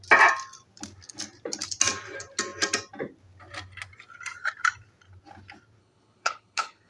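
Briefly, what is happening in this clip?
Irregular light clicks and rattles of hard plastic toy train parts, a wheeled chassis and a locomotive body, being handled and fitted together, coming in small clusters with pauses between.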